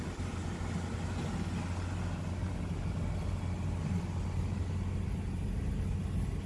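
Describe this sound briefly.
A car driving, heard from inside the cabin: a steady low rumble of engine and tyres.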